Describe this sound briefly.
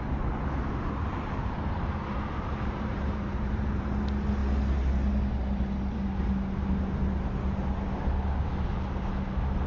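Steady loud engine roar with a low droning hum underneath, holding level without a clear rise or fade.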